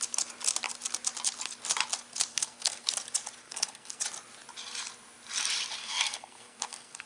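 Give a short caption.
A baby's hands tapping and slapping the keys of a laptop keyboard, making irregular clicks that come in quick clusters with short pauses between.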